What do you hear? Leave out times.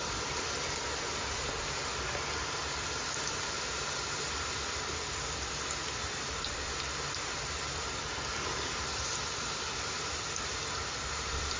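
Sliced onions frying in oil in a metal pot, a steady sizzling hiss, with a few light taps of a wooden spoon on the pot.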